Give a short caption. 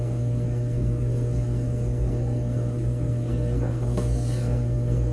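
Steady low hum under faint room noise, with a few brief soft hisses and a tick.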